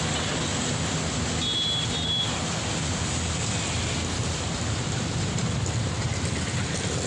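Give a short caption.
Steady low rumble and hiss of distant engines.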